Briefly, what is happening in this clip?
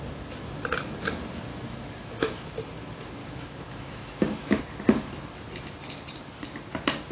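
Scattered clicks and light knocks of a wooden electric mosquito repellent unit and its plastic refill bottle being handled and fitted together.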